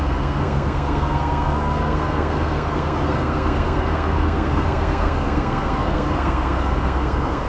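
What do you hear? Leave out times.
Car engine and tyre noise heard from inside the cabin as the car drives slowly along a concrete road, picking up speed.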